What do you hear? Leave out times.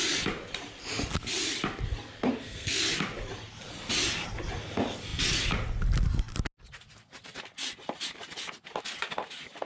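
Hand-pumped vacuum fluid extractor being worked to suck engine oil up a jet ski's dipstick tube.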